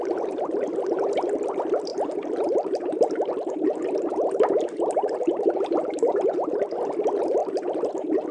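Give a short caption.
Aquarium water bubbling steadily, a dense continuous crackle of small bubbles.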